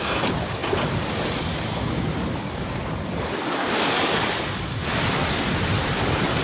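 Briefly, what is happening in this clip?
Sea water rushing and foaming along the hull of a sailing yacht under way, with wind blowing across the microphone. The rushing is steady.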